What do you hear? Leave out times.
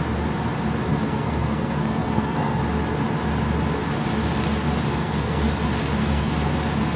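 Steady low hum.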